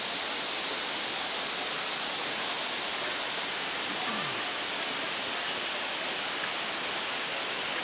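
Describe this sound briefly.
A steady, even rushing noise with no rhythm or pitch, like falling water or moving air.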